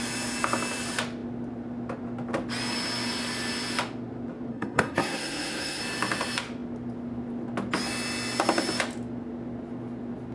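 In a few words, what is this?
electric screwdriver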